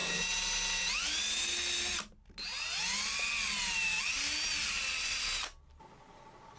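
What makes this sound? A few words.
power tool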